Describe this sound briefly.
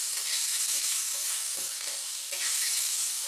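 Chicken pieces with onion and green chillies sizzling in hot oil in a metal kadai, stirred with a spatula that scrapes and knocks against the pan again and again.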